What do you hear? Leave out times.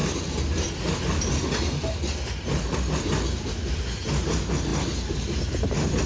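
Freight train's hopper and gondola cars rolling past close by: a steady rumble of steel wheels on rail, with a repeated clickety-clack as the wheel sets cross rail joints.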